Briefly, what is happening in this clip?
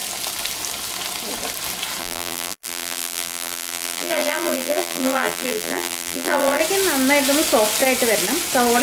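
Onion, garlic, ginger, dried red chillies and whole spices sizzling and frying in hot oil in a pan while a spatula stirs them.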